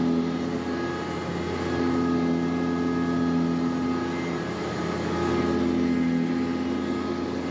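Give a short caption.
A Eureka commercial upright vacuum cleaner running on carpet, its motor humming steadily and wavering in pitch as it is pushed back and forth.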